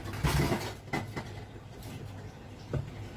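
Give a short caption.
Kitchen knife slicing red onion into thin strips: a run of short, crisp cuts at an irregular pace.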